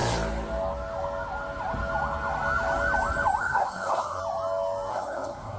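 Ambulance sirens wailing through traffic over vehicle engine rumble, with a fast rising-and-falling yelp in the middle.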